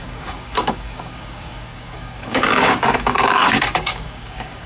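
Plastic toy train set clattering and clicking as a hand moves an engine on the turntable, a few single clicks and then a dense second-and-a-half of rattling about two and a half seconds in. Under it runs the faint steady hum of a hair dryer in another room.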